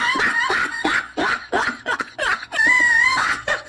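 A teenage boy laughing in short, choppy bursts, then letting out one long, very high-pitched squeal that wavers slightly, about three seconds in.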